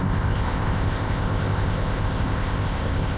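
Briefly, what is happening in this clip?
Diesel engines of parked semi trucks idling: a steady low drone that holds even throughout.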